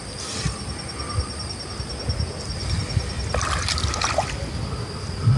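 Shallow lagoon water lightly sloshing and trickling around a small hand net, with a few small splashes about three and a half to four and a half seconds in.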